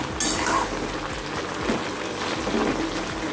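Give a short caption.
A metal spatula stirs cooked mixed vegetables in a kadhai, scraping the pan and knocking against its side a few times. A soft hiss of the hot vegetables cooking runs between the knocks.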